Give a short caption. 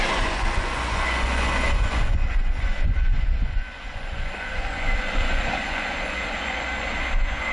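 A train passing at speed.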